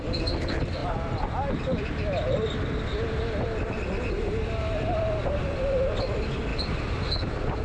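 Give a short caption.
Motorcycle engine running under way, its note rising and falling a little with the throttle, with wind noise rushing over the helmet-mounted microphone.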